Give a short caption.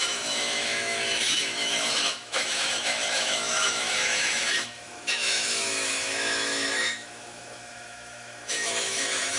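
Bench grinder running with a steady motor hum.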